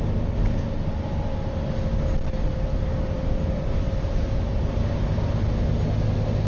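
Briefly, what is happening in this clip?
Steady drone of a moving bus heard from inside its cabin: low engine and road rumble, with a faint steady whine above it.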